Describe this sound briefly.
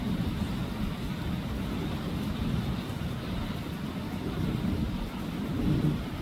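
Light rain falling steadily on a wet road and foliage, an even hiss.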